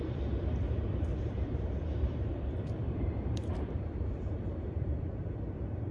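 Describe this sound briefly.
Steady low outdoor rumble, easing slightly over time.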